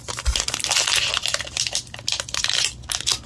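Foil wrapper of a Pokémon TCG Paldean Fates booster pack crinkling in the hands in a quick string of sharp crackles as the pack is picked up and torn open at the top.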